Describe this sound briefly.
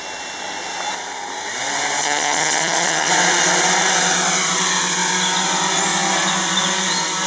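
F450 quadcopter's electric motors and propellers spinning up and lifting off.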